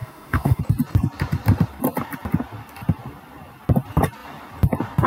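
Typing on a computer keyboard: a quick run of keystrokes lasting about two seconds, then after a short pause two more small clusters of key presses.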